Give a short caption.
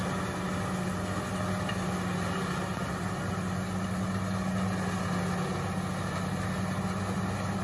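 Self-propelled forage harvester running steadily under load as it cuts and chops standing maize, with the engine of the tractor hauling the trailer alongside.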